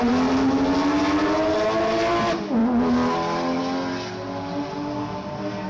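Race car engine at full throttle, its pitch climbing for about three seconds. It drops sharply at an upshift, then climbs again and fades as the car pulls away.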